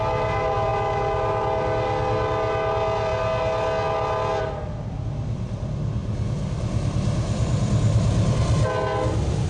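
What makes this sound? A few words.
freight train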